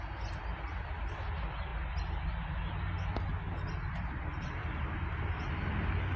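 Adelaide Metro 4000 class electric train approaching, a low rumble slowly growing louder, with birds chirping in the background.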